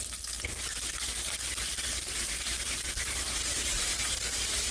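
Teriyaki sauce and water sizzling in a hot saucepan on an electric stove: a steady hiss with scattered small crackles as the liquid heats toward a boil.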